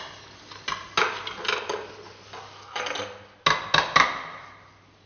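Metal ladles clinking and scraping against stainless steel pots as soup is ladled out: a string of sharp knocks, the loudest three coming close together about four seconds in.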